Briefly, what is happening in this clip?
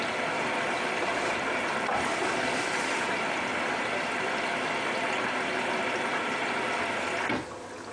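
Hotpoint Ultima WT960 front-loading washing machine running its 95 °C boil wash, with water moving in the drum and the machine running steadily.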